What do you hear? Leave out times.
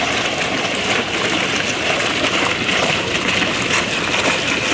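Three upright foaming water jets of a small pool fountain shooting up and splashing back into the basin: a steady rushing splash of falling water.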